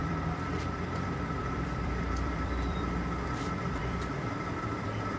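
A metal-melting furnace running: a steady low rumble and hum with a constant high whine over it.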